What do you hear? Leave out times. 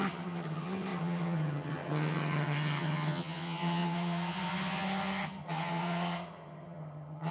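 Rally cars taking a tarmac bend one after another, first a Renault Clio RS: engines revving hard, the pitch dropping off into the bend and climbing again as each pulls away, with tyre squeal.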